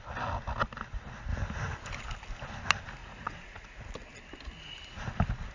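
Sharp clicks and knocks on a plastic fishing kayak as a freshly caught fish and tackle are handled, over a low irregular rumble. The loudest knocks come about one and a half and two and a half seconds in and again near the end.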